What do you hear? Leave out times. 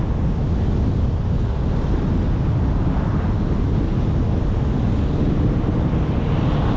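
Steady low rumble of road and wind noise from a car driving along.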